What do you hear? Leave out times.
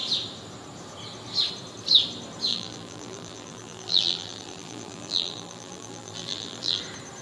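A small bird chirping over and over.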